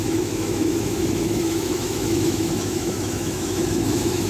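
Wheat thresher running at a steady speed, a constant machine drone with a hiss over it.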